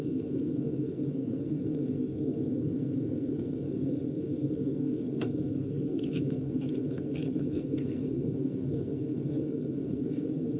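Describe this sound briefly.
A steady low hum made of several held tones.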